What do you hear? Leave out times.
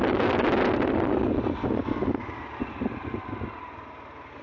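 Wind and running noise from a moving vehicle, heard through its open window. It cuts in after a brief dropout.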